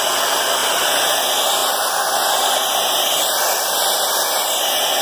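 Hair dryer with a concentrator nozzle blowing steadily, held close to a painted wall to heat wax-crayon marks.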